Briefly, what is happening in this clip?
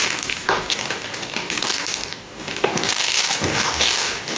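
Laptop packaging being handled: crinkling plastic wrap and rustling cardboard in irregular bursts.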